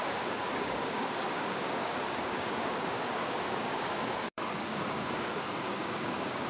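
Steady, even rushing noise with no distinct events, like running water or a hissing outdoor ambience; it cuts out for an instant about four and a half seconds in.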